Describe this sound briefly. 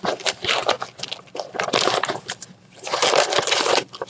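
Irregular crinkling and rustling as papers in plastic sleeves are pushed into a lined fabric project bag and the bag is handled.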